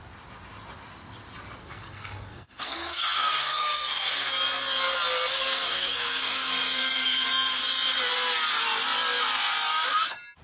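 Circular saw ripping along the edge of a spruce panel, the blade running steadily under load with a high whine. It starts about three seconds in and cuts off sharply after about seven seconds, before which there is only faint outdoor ambience.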